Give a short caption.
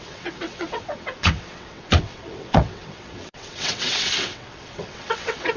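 Domestic hens clucking in short, soft, repeated notes.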